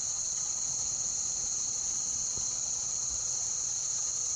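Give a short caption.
Steady chorus of insects, a continuous high-pitched trill.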